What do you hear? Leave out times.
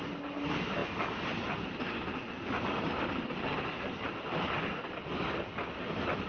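Howrah–Bardhaman EMU local train running past the platform: a steady rumble of coaches with rapid clickety-clack of wheels over rail joints.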